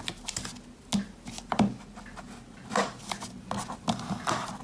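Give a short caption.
Paper crafting by hand: a freshly glued card-stock panel pressed down and burnished with a bone folder, giving irregular papery taps, rubs and rustles.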